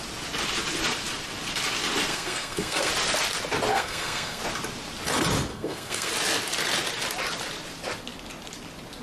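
Footsteps coming up wooden stairs, with scattered knocks and rustling, and one heavy thump a little past halfway through.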